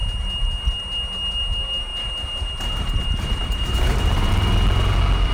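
Wind buffeting the microphone of a phone held out on a moving golf cart, a heavy rumble that grows stronger in the second half, with a thin steady high-pitched whine throughout. A short wavering squeal sounds at the very start.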